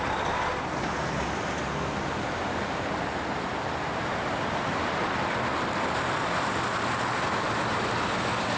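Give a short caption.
Heavy MAN prime movers with diesel engines running, driving past while hauling race-car transporter trailers, with engine and tyre noise, in a few clips joined one after another so the sound changes abruptly several times.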